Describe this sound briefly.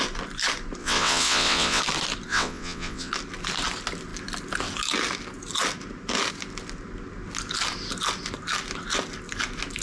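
Crunching of Takis Kettlez kettle chips being bitten and chewed.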